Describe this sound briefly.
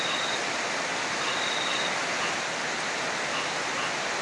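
Steady heavy rain pouring.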